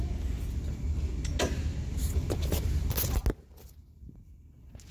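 Handling noise on the camera's own microphone as it is fixed in place: rubbing and scattered clicks, then two sharp knocks about three and a half seconds in, after which it suddenly goes much quieter.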